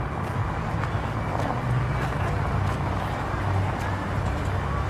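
A car engine running low and steady as the car creeps up slowly from behind, with faint clicks of high-heeled footsteps on pavement.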